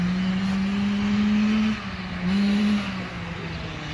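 A small engine running with a steady note that rises slowly as it is revved, eases off about two seconds in, then picks up again briefly.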